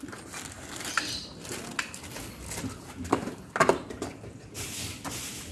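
Plastic bag rustling, with scattered light clicks and knocks as a tied bag of iced dessert is handled.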